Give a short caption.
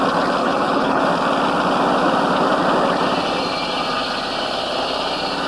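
Portable circular-blade sawmill (a Mobile Dimension mill) running steadily, its engine and large saw blade in a continuous drone.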